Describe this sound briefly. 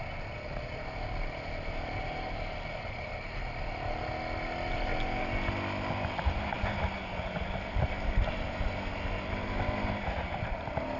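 Motorcycle engine running under way on a gravel road, its note rising in a few places as the rider opens the throttle, over a steady low rumble of wind and tyres on gravel, with a few sharp ticks of stones.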